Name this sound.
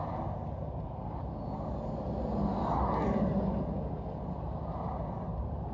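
road traffic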